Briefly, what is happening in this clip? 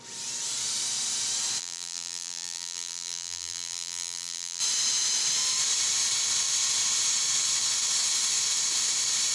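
Electric drill spinning a paddle mixer in a plastic bucket of liquid, stirring in pigment.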